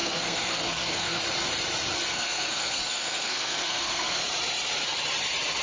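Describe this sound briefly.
Oxy-fuel cutting torch of a portable CNC flame-cutting machine hissing steadily as it cuts through steel.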